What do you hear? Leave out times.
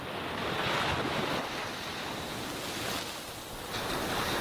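Ocean waves washing onto a sandy shore.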